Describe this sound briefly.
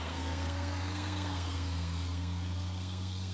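Diesel engine of a Pierce Sky Boom quint fire truck pulling out and driving past.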